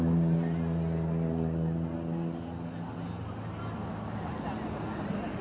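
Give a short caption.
Crowd chatter from a street march.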